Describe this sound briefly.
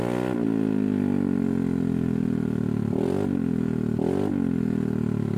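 Yamaha Lexi scooter's single-cylinder four-stroke engine, bored up to 155 cc, revved in about six sharp throttle blips through a new stainless full-system racing exhaust.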